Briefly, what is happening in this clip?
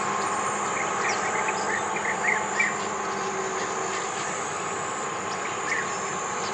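A flock of European starlings bathing in shallow water.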